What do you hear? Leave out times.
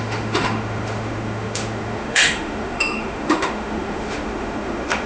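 Small Nerds candy pieces dropped one at a time into a wine glass, making sparse light ticks.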